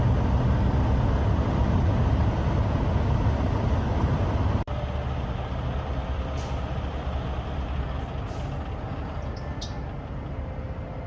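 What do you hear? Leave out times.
Steady low rumble of idling diesel semi-truck engines and passing vehicles.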